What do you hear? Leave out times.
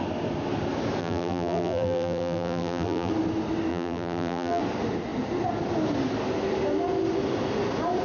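A JR East E233-5000 series electric train departing the platform.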